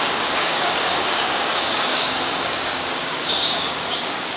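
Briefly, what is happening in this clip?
Steady outdoor beach ambience, an even rushing noise.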